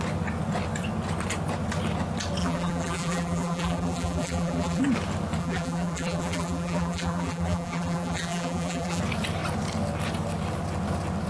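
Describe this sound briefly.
Close-miked biting and chewing of crisp raw vegetables.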